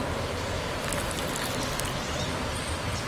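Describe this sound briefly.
Outdoor ambience.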